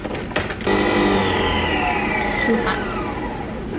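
Nespresso Vertuo capsule coffee machine: a few clicks as the lid is pressed shut, then about a second in the machine starts brewing with a steady motor hum, one tone gliding down in pitch over the next two seconds.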